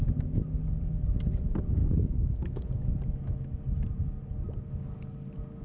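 Low, gusty rumble of wind buffeting the microphone over choppy water, with a faint steady hum from an electric trolling motor and a few light ticks.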